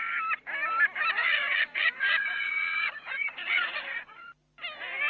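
A flock of flamingos calling: many overlapping honking calls at once, breaking off for about half a second near the end.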